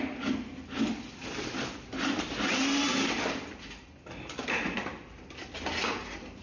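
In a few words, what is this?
power drill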